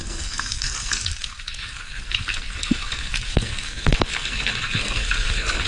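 Underwater water noise picked up by a submerged camera: a low rushing wash with scattered light clicks, and a quick run of three sharp clicks about four seconds in.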